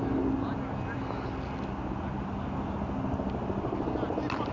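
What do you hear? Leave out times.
A steady low drone of a distant engine runs under faint voices of players on the field.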